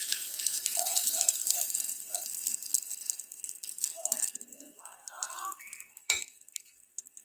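Leftover oil sizzling on a hot tawa just after the gas flame is turned off, fading away over about five seconds with a few faint pops. A single sharp click comes near the end.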